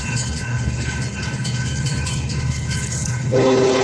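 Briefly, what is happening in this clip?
Low steady rumble of an approaching train's locomotive.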